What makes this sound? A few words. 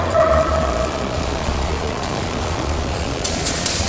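dog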